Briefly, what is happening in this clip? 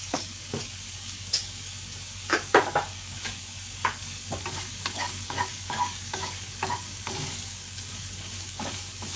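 Corned beef frying in a pan with a steady high sizzle, stirred and scraped with a wooden spatula.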